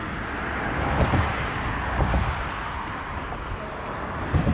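Steady road traffic noise from passing cars, with a few brief low thumps.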